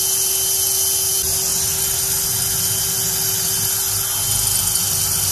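Cordless drill running steadily as its bit bores through a steel pipe-wrench part, a constant hum with a high hiss.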